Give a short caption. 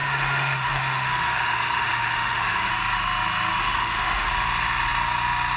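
Motorcycle cruising at a steady speed, its engine running evenly under a constant rush of wind and road noise, heard from a camera mounted by the front wheel.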